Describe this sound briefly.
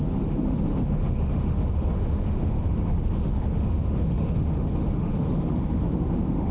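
Roma–Giardinetti narrow-gauge train running along the track: a steady low rumble that holds without change.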